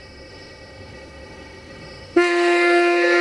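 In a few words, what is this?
train horn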